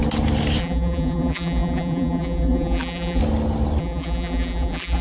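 Hand pruning shears snipping through brush: about half a dozen sharp clicks at irregular intervals. A steady low hum runs underneath.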